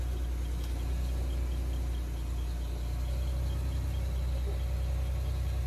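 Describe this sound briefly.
Fire engine's diesel engine running while the truck drives along a dirt and gravel road, heard from inside the cab as a deep, steady drone.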